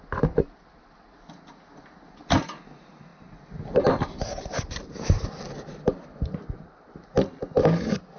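Multi-fuel tent stove being handled while it is lit: a string of irregular knocks and clunks of wood and metal, with faint rustling in between.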